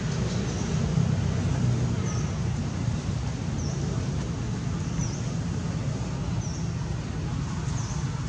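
Steady outdoor background noise with a low rumble, and a short high chirp that repeats about once a second; a single sharp click near the end.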